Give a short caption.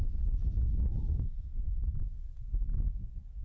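Wind buffeting an exposed microphone: a loud, gusting low rumble.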